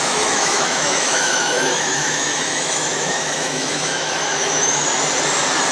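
A pack of RC cars racing on a dirt oval: the steady whir of their 12-turn electric motors and drivetrains, with thin whines that slide up and down in pitch as the cars speed up, slow and pass.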